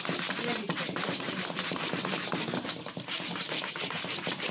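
A Lhasa Apso puppy's claws scrabbling and scratching fast and continuously on cardboard as it paws at it.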